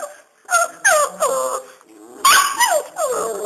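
Five-week-old bandog puppies (Serbian Mastiff x Boxer) whimpering and yelping while they play: several short high cries that fall in pitch, then a longer drawn-out whine near the end.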